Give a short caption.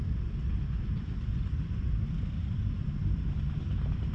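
Domestic cat purring steadily while being stroked.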